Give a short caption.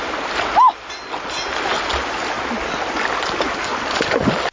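Shallow stream running over rocks, a steady rush of water.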